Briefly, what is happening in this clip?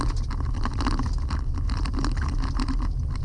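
Chevy Colorado ZR2 pickup driving on a gravel road, heard from inside the cab: a steady low rumble of engine and tyres with many small clicks and rattles from gravel and the truck.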